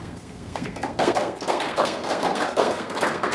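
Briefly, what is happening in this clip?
A small audience applauding.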